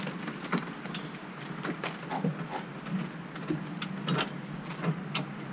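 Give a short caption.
Hallmark pop-top truck camper roof being raised with the hand crank from inside: a string of irregular clicks and knocks from the lift mechanism and roof panels, over a low steady hum.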